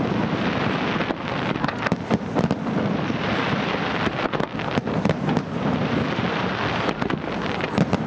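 Aerial fireworks display: a continuous barrage of shells launching and bursting, with many sharp bangs and cracks over a dense rumble, thickening in clusters about one and a half seconds in and again near the end.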